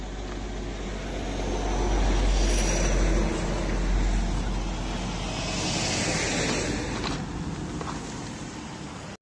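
Road vehicle noise passing close by: a low rumble with a rushing hiss that swells to its loudest about two and a half seconds in, stays loud, then fades. A sudden cut near the end leaves a few light clicks and knocks.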